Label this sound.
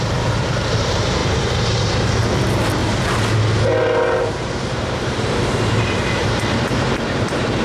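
freight train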